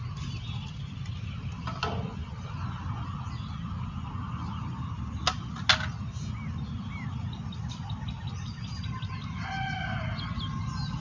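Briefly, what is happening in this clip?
Outdoor ambience of birds calling and chirping.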